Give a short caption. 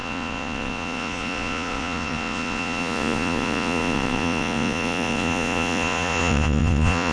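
Thameslink Class 700 electric multiple unit running in and slowing to a stop at the platform. Its electric drive whines in several steady tones over the rumble and squeal of the wheels.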